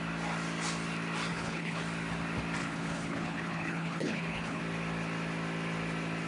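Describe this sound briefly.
A steady low hum runs under the kitchen work. Over it come a few light knocks of a sushi knife against the cutting board as mackerel is cut.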